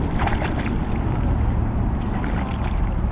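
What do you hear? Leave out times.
A dog running and splashing through shallow water.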